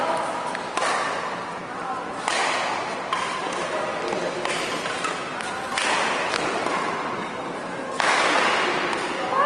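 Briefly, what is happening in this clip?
Badminton doubles rally: rackets striking the shuttlecock with sharp pings, and players' shoes thudding and squeaking on the wooden court, repeated throughout, with players' voices between shots.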